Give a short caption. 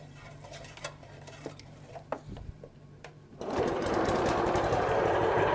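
Belt-driven stone-on-stone shallot and garlic grinder running: a low steady hum with a few small clicks.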